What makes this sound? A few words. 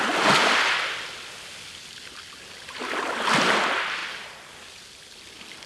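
ocean waves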